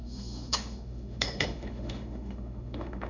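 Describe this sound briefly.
Metal spoon clinking and scraping against a clear bowl of cereal and milk, with several sharp clinks spread through, and quiet chewing between scoops.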